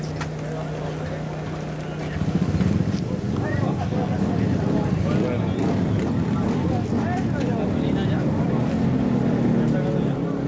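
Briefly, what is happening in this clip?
Enduro motorcycle engine running with a steady idle.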